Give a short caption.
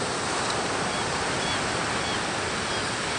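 Heavy surf breaking and washing over a cobble beach, a steady loud rush.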